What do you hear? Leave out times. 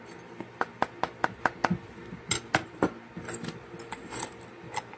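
Butter knife scraping kinetic sand clay off a silicone spatula over a glass cup: soft scraping with a few sharp clicks.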